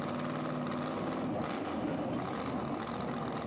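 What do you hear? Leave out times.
Drag-race car engines idling, loud and steady.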